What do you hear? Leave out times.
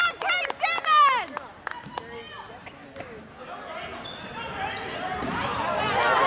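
Basketball game in a gym: a ball bouncing on the hardwood floor amid spectators' voices.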